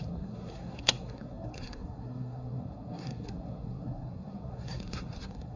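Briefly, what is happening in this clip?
Scattered clicks and scrapes from handling a baitcasting rod and reel, over a steady low hum.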